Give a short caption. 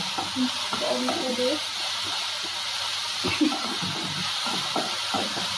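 Onions and ginger-garlic paste sizzling in hot oil in a frying pan, with a steady hiss. A wooden spatula stirs through it, knocking and scraping against the pan in irregular short clicks.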